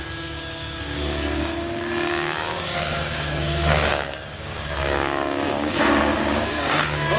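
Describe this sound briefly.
Radio-controlled model helicopter flying aerobatics: a steady high whine from its rotors and motor that swells and sweeps up and down in pitch as it manoeuvres and passes.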